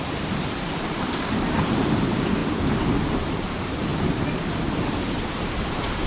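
Kilauea lava fountain erupting from a fissure's spatter cone: a steady, dense rushing noise, heaviest in the low end, with a few faint clicks. The sound shifts abruptly near the end.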